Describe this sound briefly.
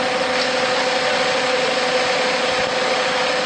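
Fire service aerial platform truck's engine running steadily: an even hum over a loud hiss.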